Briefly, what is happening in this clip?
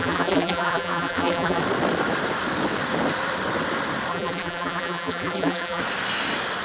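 Tugboat's engine running under load as its hull breaks through harbour ice, with irregular cracking and crunching of the ice against the hull.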